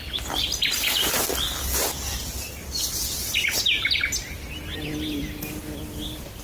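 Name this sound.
bird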